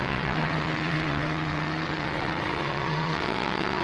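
Truck engine idling steadily, an even low hum that shifts slightly in pitch a little over three seconds in.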